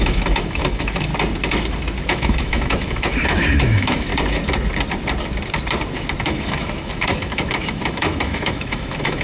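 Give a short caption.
Irregular light clicks and taps over a low rumble: choppy water slapping against an aluminium boat hull, with wind on the microphone.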